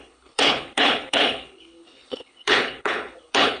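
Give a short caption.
Hammer striking a wooden block held against a water pump motor's end plate, about ten sharp knocks in quick groups of two or three, driving the plate with its new bearing onto the motor body.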